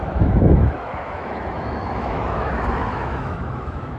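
A low thump just under a second in, then the rushing sound of a passing vehicle that swells and fades over about three seconds.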